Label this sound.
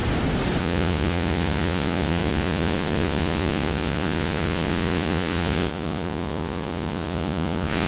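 water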